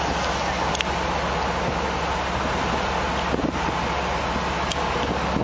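Steady wind noise on the microphone and water rushing past the hull over a low, steady hum of ship machinery, recorded on deck of a ship under way.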